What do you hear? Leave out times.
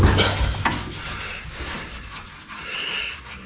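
A flat-blade screwdriver turning a screw set in a cast-iron plate: scraping of metal on metal.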